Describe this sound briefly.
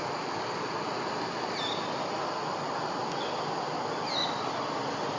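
Forest ambience: a steady hiss of insects.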